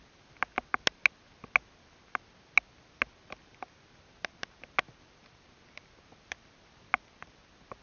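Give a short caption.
Scattered raindrops hitting close to the microphone during a thunderstorm.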